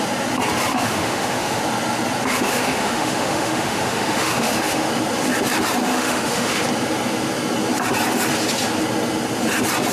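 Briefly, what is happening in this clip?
Knife cutting the crusts off slices of white bread on a wooden cutting board: scraping through the crust.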